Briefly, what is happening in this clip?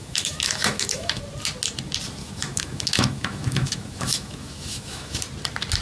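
Origami paper crinkling and crackling as it is folded edge to center and creased flat, in many irregular sharp crackles and clicks.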